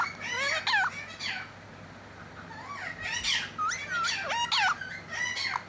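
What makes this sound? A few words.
parakeet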